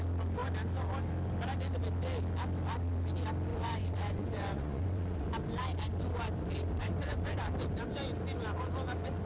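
Motorboat engine running steadily at cruising speed, a loud, low, even drone under a woman's talking.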